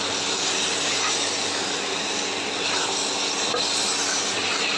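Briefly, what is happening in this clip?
Silicone spatula stirring and scraping a thick mashed-olive pickle mixture around a nonstick frying pan: a steady rasping rub.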